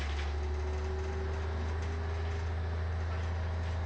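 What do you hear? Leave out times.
Leyland Titan double-decker bus engine running with a steady low drone.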